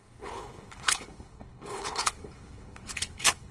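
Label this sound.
breathing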